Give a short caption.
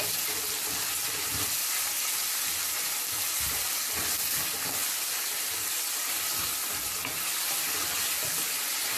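Sliced onions, garlic and green chillies sizzling in hot oil in an aluminium karahi while being stirred with a wooden spatula.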